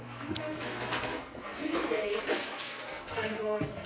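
Indistinct voices of people talking in the room, in two short stretches, with a few light clicks between them.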